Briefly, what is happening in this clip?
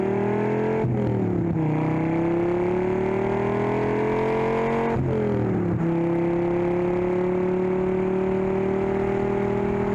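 Dodge Viper V10 engine pulling on the road.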